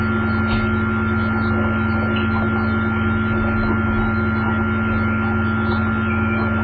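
Steady electrical hum with several constant tones, picked up by a laptop's internal microphone, with a few faint clicks.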